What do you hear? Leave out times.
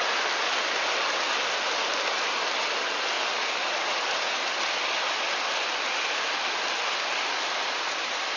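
Several HO scale model trains running at once.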